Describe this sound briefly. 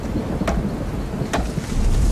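Rain and rumbling thunder throughout.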